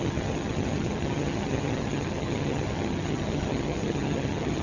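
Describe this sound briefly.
Steady rush of water pouring over a concrete weir and churning white just below it, an even, unbroken noise.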